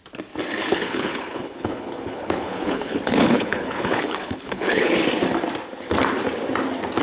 Sound effects > Objects / House appliances
250726 - Vacuum cleaner - Philips PowerPro 7000 series - Vacuum cleaner Rolling on tiled floor
7000, cleaner, Hypercardioid, MKE-600, MKE600, Powerpro, Sennheiser, Shotgun-mic, Tascam, Vacum, vacuum, vacuum-cleaner